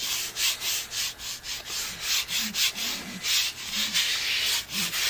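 Palms rubbing back and forth over the surface of a new 3D-printer build plate, a run of quick brushing hisses about three strokes a second.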